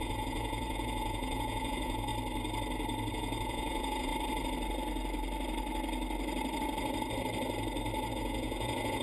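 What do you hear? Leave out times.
Quad ATV engines running and revving.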